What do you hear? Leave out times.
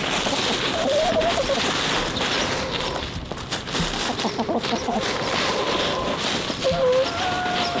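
Backyard chickens clucking, with scattered short pitched calls and many light clicks.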